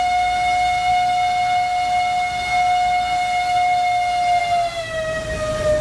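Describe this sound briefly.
Steam whistle of the cog railway locomotive Waumbek No. 9 blowing one long, steady blast.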